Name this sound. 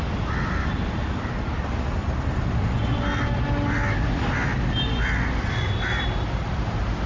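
crow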